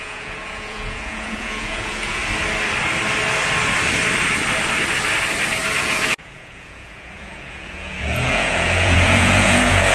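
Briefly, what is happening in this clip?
Street traffic.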